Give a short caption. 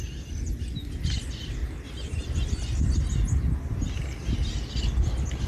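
Gusty low rumble of wind on the microphone, with small birds chirping now and then in the background.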